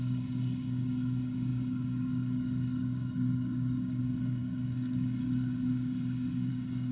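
Claas Dominator combine harvester, converted for threshing pumpkins, running steadily under load: a constant, even drone with a steady hum.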